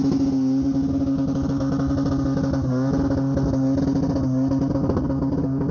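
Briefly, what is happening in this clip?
Mazda rotary engine held at high revs during a tyre-smoking burnout, the pitch bouncing up and down.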